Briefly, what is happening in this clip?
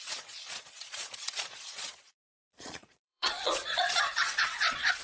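Banknotes being counted by hand.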